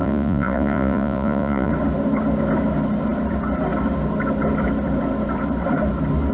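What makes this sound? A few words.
boat engine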